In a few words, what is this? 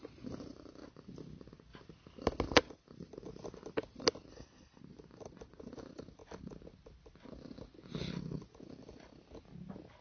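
cat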